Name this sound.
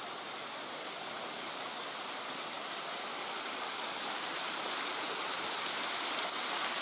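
waterfall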